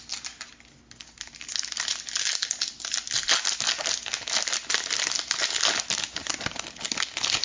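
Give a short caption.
A foil Garbage Pail Kids Chrome trading-card pack being torn open and its wrapper crinkled in the hands.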